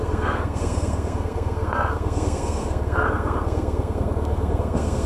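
BMW R1100RS's air/oil-cooled flat-twin boxer engine running at a steady, even speed, with a few brief hisses over it.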